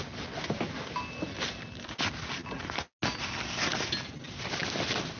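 Footsteps on concrete with light scuffing and handling noise, a scatter of soft irregular clicks; the sound cuts out completely for a moment a little over two and a half seconds in.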